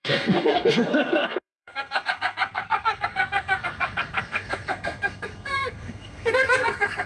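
A person laughing in quick, even pulses, about four or five a second.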